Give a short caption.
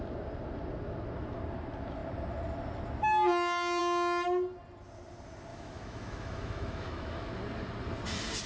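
Indian Railways WAG-7 electric locomotive pair rumbling and humming as it comes in slowly.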